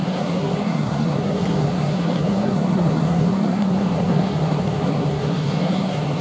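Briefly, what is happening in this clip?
An engine running steadily at idle: a constant low hum with a hiss above it, unchanging throughout.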